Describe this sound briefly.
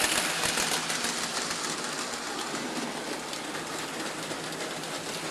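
Märklin model steam locomotive running on the layout's track: a steady whirring motor and rolling wheel noise, swelling and fading a few times as the train passes near and away.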